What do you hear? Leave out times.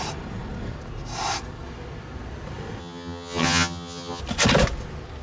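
A hand brushing and rubbing against a cardboard box.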